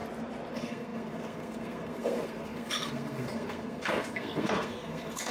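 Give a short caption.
Metal spoon clinking and scraping against a pan and serving dish while the pork steak and its sauce are served: a few scattered clinks.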